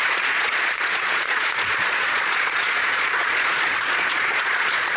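Large audience applauding steadily: a dense, even clatter of many people clapping.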